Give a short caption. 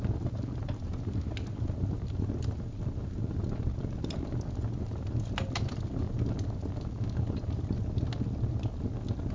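Birch logs burning in an open fireplace.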